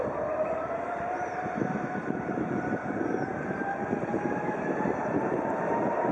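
Twin Rolls-Royce Trent 772B turbofans of an Airbus A330-200 on its takeoff roll: a steady rumble with an engine whine that rises slowly in pitch throughout.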